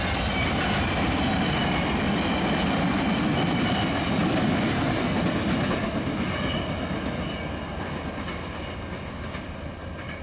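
Via Rail passenger train led by a GE P42DC diesel locomotive passing close by, its wheels rumbling on the rails. A few faint high whistling tones sit over the rumble. The sound eases off over the last few seconds as the cars roll away.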